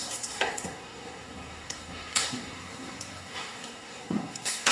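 A few light, scattered clinks and knocks of a syrup bottle and a metal jigger being handled over a glass mixing glass, with a quiet pause between them.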